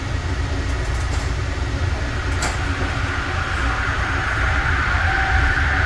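Inside a Yongin EverLine light-rail car pulling out of a station: a steady low rumble from the running gear, with a short click about three seconds in. From about four seconds in, a drive whine rises slowly in pitch as the train gathers speed.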